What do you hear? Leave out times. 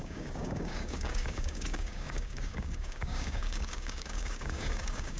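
Enduro mountain bike riding down a rocky trail: tyres crunching over loose stones and the bike rattling with constant small knocks, over a steady low wind rumble on the microphone.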